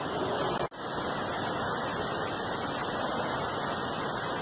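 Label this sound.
background noise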